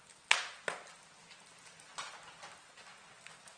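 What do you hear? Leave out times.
Wood logs burning in a fireplace, crackling with irregular sharp pops and snaps over a faint steady background.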